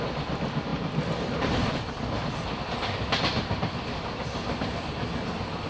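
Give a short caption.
Humsafar Express passenger coaches running at speed, heard close up from an open coach door: a steady rumble of wheels on rail with clickety-clack.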